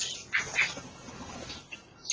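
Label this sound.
bird chicks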